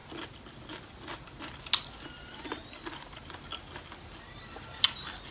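Close-up chewing of crunchy raw cucumber and blue-crab papaya salad, with a few sharp crunches.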